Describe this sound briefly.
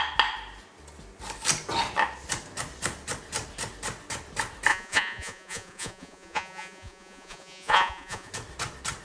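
Chef's knife slicing carrots on a wooden chopping board.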